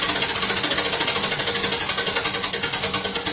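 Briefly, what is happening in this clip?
Tabletop prize wheel spinning, its flapper clicking rapidly against the pegs.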